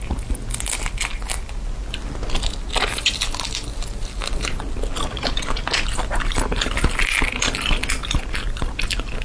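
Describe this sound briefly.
Cooked crayfish being eaten close to the microphone: shells crack and snap as they are peeled apart by hand, mixed with biting and chewing, in irregular bursts.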